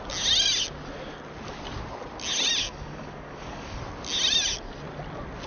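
Fly line being stripped in by hand through the rod guides while retrieving a fly. Each pull is a short zipping hiss, about four of them roughly two seconds apart.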